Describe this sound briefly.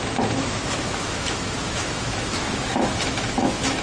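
Soft, scattered taps and clicks of fingers pressing and folding dough against a tray, in two small clusters, over quiet room tone.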